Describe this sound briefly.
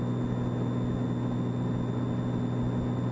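Steady cabin drone of a Piper Mirage in flight: its turbocharged Lycoming six-cylinder engine and propeller run at an even pitch, with a constant low hum under a broad rushing noise.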